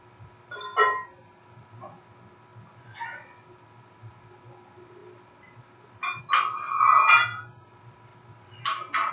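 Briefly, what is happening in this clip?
Iron weight plates clinking and clanging against each other and the floor as they are handled and set down, in about eight short knocks, some coming in quick clusters.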